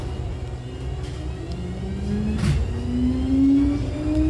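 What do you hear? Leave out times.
Hankyu 7000-series electric train pulling away from the platform: the traction motors' whine rises steadily in pitch as it accelerates, over a growing low running rumble.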